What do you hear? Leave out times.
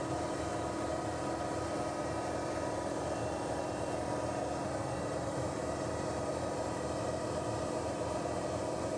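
Denford Novamill CNC milling machine running steadily, its spindle turning a small engraving cutter through a brass name-plate blank. An even machine sound with several held tones and no breaks.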